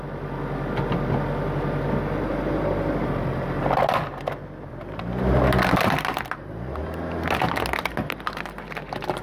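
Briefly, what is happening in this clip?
Plastic toy trucks and cars cracking and crunching under a car's tyres, about six sharp cracks spread over the stretch, over the car's engine running at low speed.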